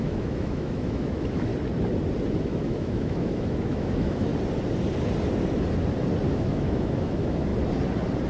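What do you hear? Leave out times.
Steady rushing of ocean surf and wind, rising and easing a little in slow swells.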